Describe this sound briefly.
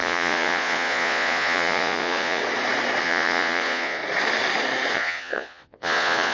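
Cordless handheld 4-inch battery chainsaw cutting through a small log, a steady high whir with the chain chewing the wood.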